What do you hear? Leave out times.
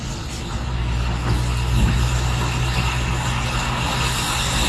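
Car interior noise: a steady low engine and road hum.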